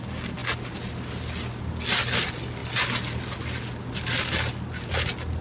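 Thin plastic grocery bag crinkling as dull scissors cut through its handle: faint, scattered crackles and snips, with the blades struggling to get through the plastic.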